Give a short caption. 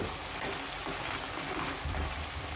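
Tomato, green pepper and onion sauce sizzling in a nonstick pot.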